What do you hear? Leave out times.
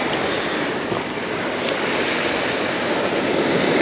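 Steady outdoor noise of wind and sea surf, with a couple of faint clicks.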